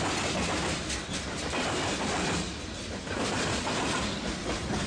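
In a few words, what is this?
freight train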